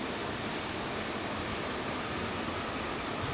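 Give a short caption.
A steady hiss.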